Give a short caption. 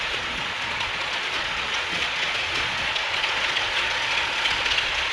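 HO-scale model train, an SBB Re 4/4 IV locomotive model hauling passenger coaches, running along the track.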